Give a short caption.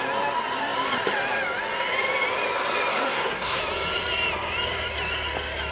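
Electric motor and geared drivetrain of a scale RC crawler truck whining under load as it climbs a steep slope, the pitch wavering up and down with the throttle.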